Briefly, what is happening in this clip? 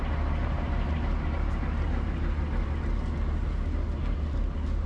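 Diesel engine of a moored passenger riverboat idling steadily, a deep, even low hum.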